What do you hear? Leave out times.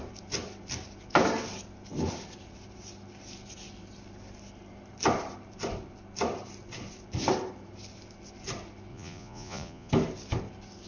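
Chef's knife chopping fresh parsley on a plastic cutting board: sharp, irregular knocks of the blade hitting the board, coming in uneven runs of a few strokes with short pauses between.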